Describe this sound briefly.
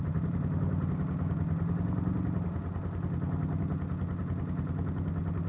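ATV engines idling while stopped.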